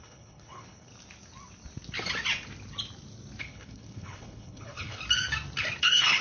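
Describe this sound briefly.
Parrot giving short, harsh squawks.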